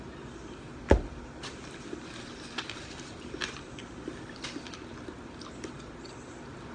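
A glass mug set down on a table with one sharp knock about a second in, followed by quiet chewing with scattered soft, crisp clicks from a mouthful of crispy fried chicken.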